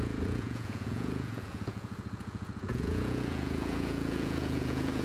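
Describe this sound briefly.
Honda FourTrax ATV engine running, steady at idle and rising and falling a little in pitch as the four-wheeler is driven with a snow plow blade mounted.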